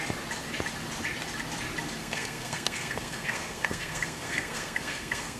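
Serviced Warmink Dutch pillar mantel clock's mechanical movement ticking steadily, with quick, evenly spaced ticks.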